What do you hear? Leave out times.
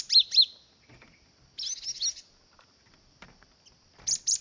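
Cinereous tit calling.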